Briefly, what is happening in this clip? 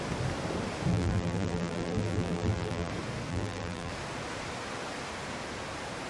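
Torrential downpour hissing steadily on concrete paving.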